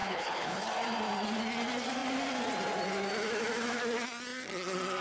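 Hyundai i20 WRC rally car's engine running at high revs, its pitch wavering up and down under changing throttle. The sound dips briefly near the end, then picks up again.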